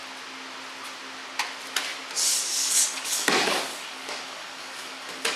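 Scattered sharp slaps and a swishing rustle, with one louder thud about three and a half seconds in: body movement on a training mat during karate techniques. A steady low hum runs underneath.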